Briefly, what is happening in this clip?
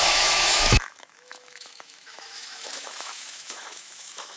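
Atlas 40V battery-powered electric chainsaw running at full speed and cutting palo verde wood.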